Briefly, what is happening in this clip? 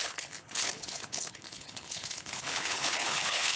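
Wrapper of a basketball trading card pack crinkling and tearing as it is ripped open. There is irregular rustling.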